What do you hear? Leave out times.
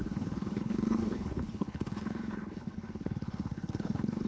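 Motorcycle engine running steadily under way on a rough dirt track, carrying two riders.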